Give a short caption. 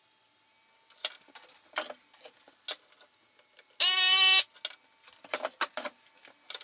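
Light clicks and small metallic rattles of hands and tools working in an open radio receiver chassis while a soldering iron resolders a power-supply smoothing capacitor.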